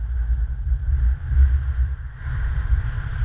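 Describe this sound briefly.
Wind rumbling on a GoPro Hero3's microphone together with skis hissing and scraping over the snow on a descent.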